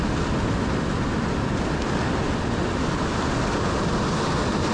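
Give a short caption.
Ocean surf breaking and washing over shoreline rocks, a steady rush that swells a little as each wave comes in, with wind rumbling on the microphone.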